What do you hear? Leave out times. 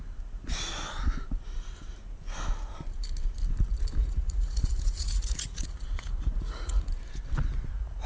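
A rock climber's hard breathing under strain.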